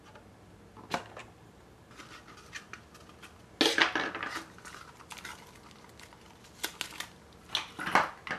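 Handling sounds of a Fossil Gen 6 Hybrid smartwatch being taken out of its cardboard box: light clicks, then a short scraping rustle about three and a half seconds in as the watch and its insert are pulled free, and more clicks and scrapes near the end as the metal watch and mesh strap are handled.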